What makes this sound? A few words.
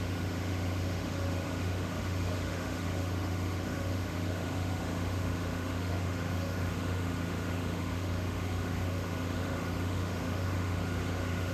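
truck engine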